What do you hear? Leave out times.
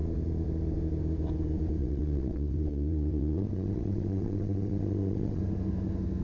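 Four-cylinder motorcycle engine running under way, heard from the bike itself.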